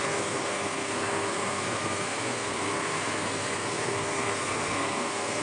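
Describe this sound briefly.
Boat under way at cruising speed: a steady engine drone under a constant rush of wind and water, with a few faint steady whining tones.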